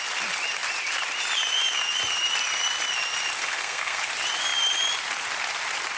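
Studio audience applauding steadily, with long wavering high whistles on top three times.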